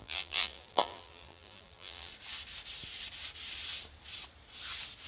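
Two short hisses of brake cleaner sprayed onto a new brake disc, a sharp click, then a cloth rubbed and wiped back and forth over the disc face to clean it.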